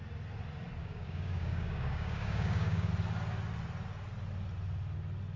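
A motor vehicle passing by: a low engine rumble that swells to its loudest about two and a half seconds in and then fades.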